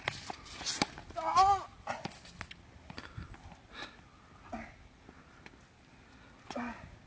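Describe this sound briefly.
Rushball rally.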